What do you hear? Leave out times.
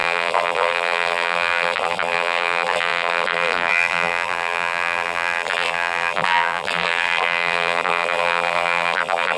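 Motor-driven flatbed lithographic proof press running with a steady high whine, with clanks and knocks from its moving bed and cylinder carriage.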